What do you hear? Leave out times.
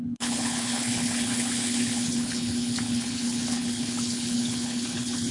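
Bathroom sink tap running, its water splashing over a doll's hair being rinsed in the basin.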